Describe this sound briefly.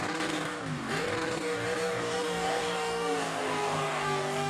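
Pickup truck engines at full throttle pulling a weight-transfer sled. The first truck's engine runs high.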